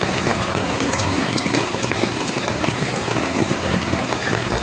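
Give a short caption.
Steady rain falling, with many small scattered drop hits.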